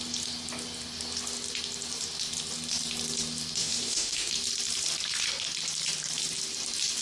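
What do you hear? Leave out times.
Water spraying from a garden hose spray nozzle, a steady hiss with irregular spattering as the jet hits a horse's muzzle and lips.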